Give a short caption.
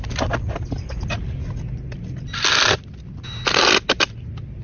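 Hand work on rebar and a wooden concrete form.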